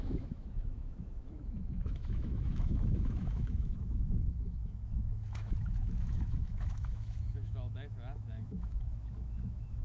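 Wind noise on the microphone throughout, with splashing as a hooked bass thrashes at the surface next to the boat. A short voice is heard about seven and a half seconds in.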